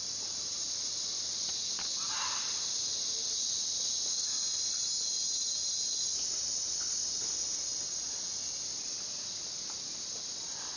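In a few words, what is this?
insects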